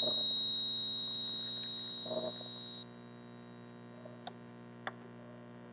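A meditation bell's single high, pure tone ringing out and fading evenly, cut off suddenly about two and a half seconds in; then near silence with two faint clicks.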